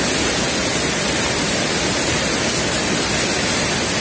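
Steady rushing noise of a rocky stream's flowing water.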